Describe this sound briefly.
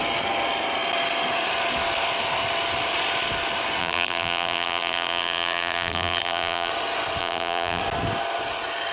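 RC car's electric drive motor and geartrain whining as the wheels spin freely off the ground, the whine rising and falling in pitch as the throttle changes.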